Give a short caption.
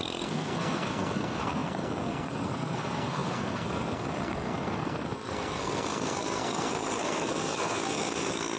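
Motorcycle engine running while riding at speed on a road, its pitch rising and falling with the throttle, under heavy wind noise on the microphone.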